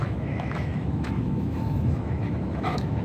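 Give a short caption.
A dog panting close to the microphone, with footsteps and scattered small clicks on dirt and grass.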